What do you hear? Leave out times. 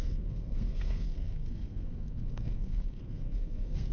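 Road and wind noise of a moving car heard from inside the cabin: a loud, steady low rumble, with a couple of faint clicks.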